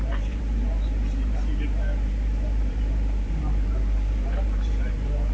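A steady low rumbling hum runs throughout, with faint voices of people chatting in the background.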